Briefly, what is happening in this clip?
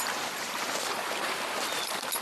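Lake water splashing and lapping as a person swims and wades through the shallows.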